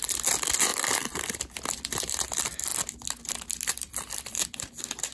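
Foil wrapper of a trading card pack being torn open and crinkled: a dense run of crackles for about three seconds, then sparser crinkles.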